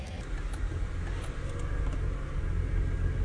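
A car's engine and road rumble heard from inside the cabin as it is driven slowly: a steady low rumble.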